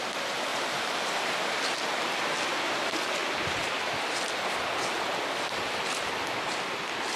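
Steady rush of a river flowing below the path, with occasional sharp crackles and snaps of footsteps on dry leaves and twigs.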